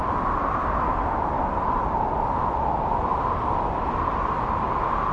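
Strong snowstorm wind blowing through forest trees: a steady rush with a hollow note that wavers slowly up and down in pitch.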